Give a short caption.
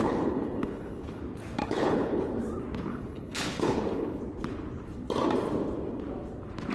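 Tennis balls struck with rackets and bouncing during a rally on an indoor court.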